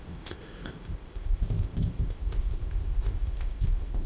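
Hex driver turning screws into an RC crawler kit's chassis by hand: from about a second in, a low rumble of handling and a few faint small clicks.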